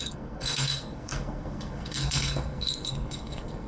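Plastic Connect Four checkers clicking and clattering lightly as players handle them, a handful of separate sharp clicks spread out over a faint low hum.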